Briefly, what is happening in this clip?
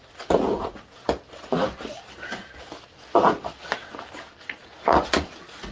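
Nylon compression straps on a sleeping bag stuff sack being yanked tight through their buckles, compressing the bag: short irregular bursts of webbing rasping and nylon rustling with scattered clicks.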